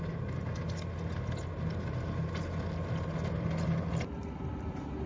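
Bobcat T650 compact track loader's diesel engine running steadily under work, with frequent sharp clicks and rattles from the machine and its bucket on the dirt and gravel. About four seconds in, the clicks stop and the engine note changes to a lower, smoother drone.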